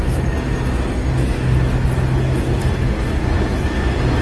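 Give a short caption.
City street traffic.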